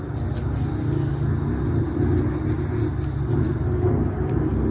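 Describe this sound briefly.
Low steady background rumble, with faint soft clicks and rustles of cloth straps and black buckles being handled on a wooden buckle frame.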